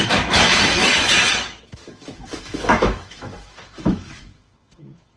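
Clattering and rattling of a pile of thin white slats and rods on a wooden floor as a small pet scrambles over them, dense for about two seconds, then two separate knocks.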